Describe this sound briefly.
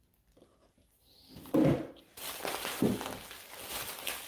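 Hands rustle cardboard box flaps and crinkle a plastic bag while opening and unwrapping packaging.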